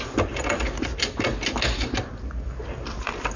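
Irregular clicks and rattles over a low rumble, heard from a handlebar-mounted camera on a moving motorcycle.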